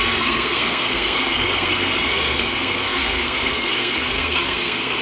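Countertop blender running at a steady speed, blending a red sauce, with an even, unbroken whirring.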